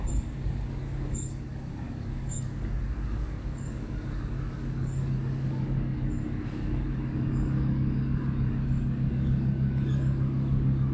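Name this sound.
road traffic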